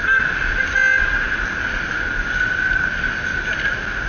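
Two short car horn toots in city street traffic, the first near the start and a slightly longer one about a second in, over a steady traffic hum.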